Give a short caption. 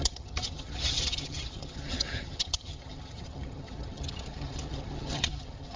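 Irregular light metal clicks, taps and short scrapes as a parking brake cable and its collar are worked into the slotted hole of a Dodge Grand Caravan's rear brake caliper bracket and onto the handbrake arm.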